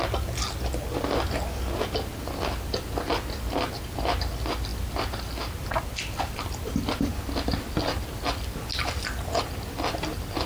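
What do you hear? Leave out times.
Close-miked eating: crisp bites and crunching on a raw vegetable dipped in sambal, with wet chewing in between, over a steady low hum.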